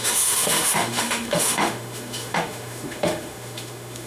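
A wooden spoon stirring hot jello in a stainless steel pot to dissolve the powder, knocking and scraping against the pot's sides and bottom. It makes a run of irregular clicks that thin out in the second half.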